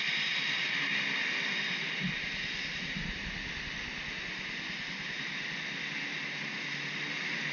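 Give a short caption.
Steady hiss of rain falling.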